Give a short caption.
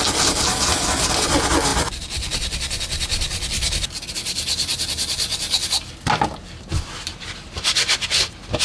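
A small wire brush scrubbing the rusty, wet body of a padlock. It goes in runs of quick back-and-forth strokes.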